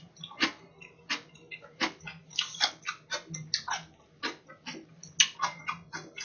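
Close-miked chewing of a mouthful of oyster pancake: an irregular run of wet mouth clicks and smacks, about three a second, over a faint low hum.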